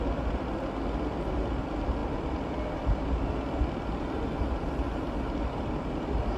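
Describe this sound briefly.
A steady low mechanical rumble and hiss, with a few light taps of a chef's knife on a plastic cutting board as carrots are cut into sticks.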